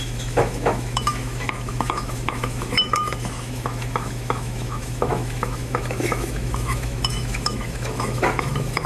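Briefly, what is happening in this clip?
Wooden spoon scraping and tapping against a ceramic bowl in many short, irregular clicks and scrapes, scooping up the last grains of rice, over a steady low hum.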